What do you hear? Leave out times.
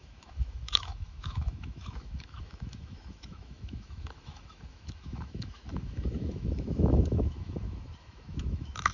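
A person biting into and chewing a firm, round green fruit, with a few sharp crunches spread out among quieter chewing, over a low rumble.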